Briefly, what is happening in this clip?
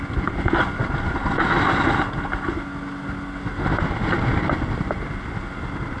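Outboard-powered speedboat running at speed: a steady engine drone under wind and rushing water, with a few sharp knocks as the hull hits the waves.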